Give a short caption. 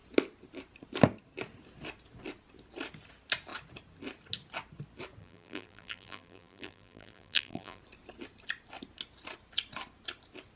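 A person crunching and chewing crisp green baby mango slices.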